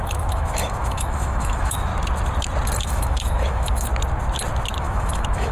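Irregular light metallic jingling ticks, typical of a dog's collar tag shaking as it moves, over a steady low rumble of wind on the microphone.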